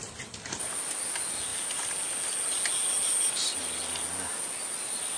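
Insects calling in a steady, high-pitched drone, with a few faint clicks.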